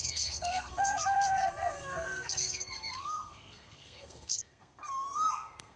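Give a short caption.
Many small birds chirping and twittering.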